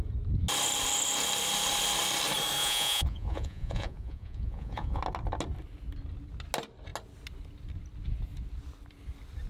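Power drill running at a steady high whine for about two and a half seconds, starting and stopping abruptly, followed by handling knocks and a few sharp clicks.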